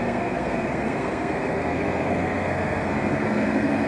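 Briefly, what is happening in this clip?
Steady rumble of idling vehicle engines and motorway traffic, with a faint low hum that holds the same pitch.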